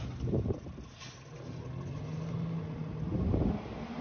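Rear-loader garbage truck's engine running and revving up as the truck moves off, its pitch rising then settling, with two brief louder rushing bursts, one under half a second in and one near the end.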